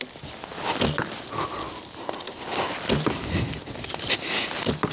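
A Tibetan-style bow shot three times in quick succession, each release a sharp snap of the bowstring, at about one, three and five seconds in. The first two shots are each followed a fraction of a second later by a second knock. Faint footsteps on frosty grass sound between the shots.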